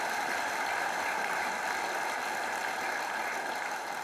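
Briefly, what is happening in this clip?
A large audience applauding.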